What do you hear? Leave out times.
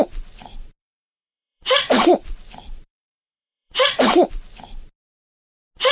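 A baby sneezing.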